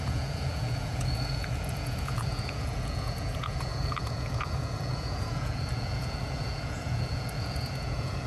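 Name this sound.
ambient noise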